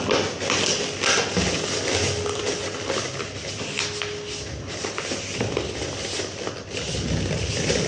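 Sheet of black chart paper crinkling and rustling as it is folded and pressed around a cardboard box by hand, with a few sharp crackles.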